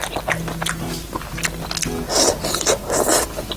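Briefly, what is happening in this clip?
Close-miked eating sounds: biting into and chewing a piece of braised fish roe cake, with wet mouth clicks and soft crunches.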